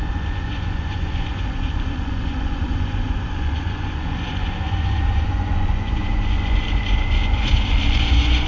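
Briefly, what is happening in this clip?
BMW motorcycle running at town speeds, its engine under a heavy low rumble of wind on the camera microphone.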